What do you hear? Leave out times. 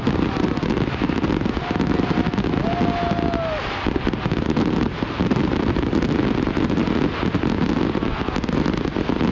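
Fireworks display going off continuously.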